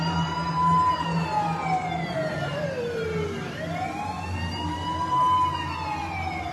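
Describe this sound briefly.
A siren-like wail played through the concert sound system.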